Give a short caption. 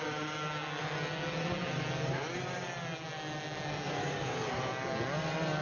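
Several racing motorcycle engines revving hard at high pitch, several at once, their pitch rising and falling as the bikes pass.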